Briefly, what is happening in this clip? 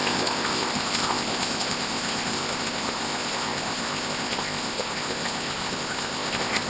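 A small rocky river flowing over stones, a steady rush of water, with a couple of faint clicks.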